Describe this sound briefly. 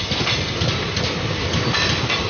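Passenger train of ICF coaches rolling past, wheels clattering over rail joints in a steady clickety-clack with many sharp clicks.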